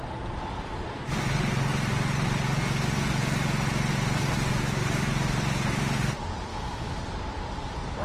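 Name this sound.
street traffic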